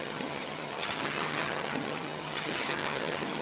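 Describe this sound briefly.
Foliant Pollux 760SF sheet-fed laminating machine running: a steady mechanical noise with repeated, irregular clicks and clacks.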